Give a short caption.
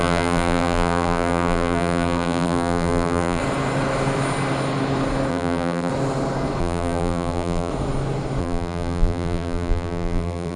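RFB Fanjet 600's ducted-fan turbine engine running as the aircraft taxis: a steady engine tone with a high turbine whine.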